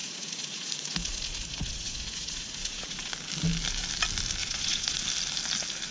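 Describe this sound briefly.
Food frying in a pan over a campfire.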